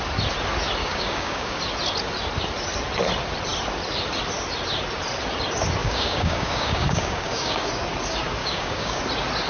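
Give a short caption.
Small birds chirping over and over above a steady outdoor hiss.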